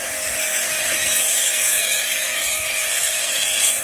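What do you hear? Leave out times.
Pressure washer running with a steady motor hum while its lance sprays snow foam onto a car.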